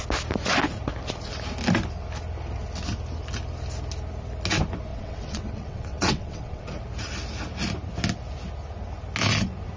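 Kitchen knife cutting through a whole watermelon: a string of short, sharp crackles and scrapes as the blade breaks into the rind and the melon splits open, the loudest about one and a half seconds in.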